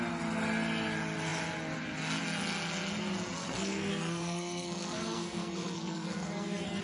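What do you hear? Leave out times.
Sport compact race cars running hard around a dirt oval, their four-cylinder engines revving with pitch rising and falling as cars pass.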